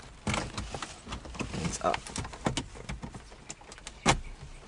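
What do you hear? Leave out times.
Irregular plastic clicks and knocks as a round gauge pod is pushed and worked into the centre air-vent opening of a VW Golf 3 dashboard.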